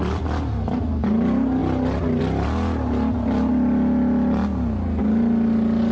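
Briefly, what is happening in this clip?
Polaris Sportsman 850 High Lifter ATV engine running hard through mud and water, the revs rising and falling with the throttle.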